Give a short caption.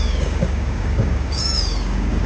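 Tiny kittens mewing.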